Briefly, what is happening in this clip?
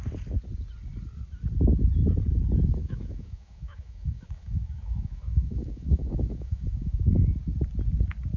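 Wind buffeting a phone's microphone outdoors: an uneven low rumble that swells and fades, with a few faint clicks.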